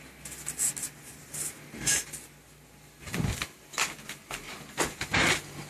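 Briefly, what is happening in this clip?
Handling noise around the camera: scattered light knocks and clicks.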